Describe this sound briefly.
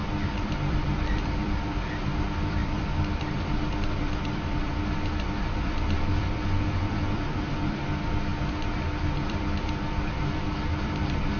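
Steady low electrical hum with scattered light clicks, often in pairs or small groups, from a computer mouse in use.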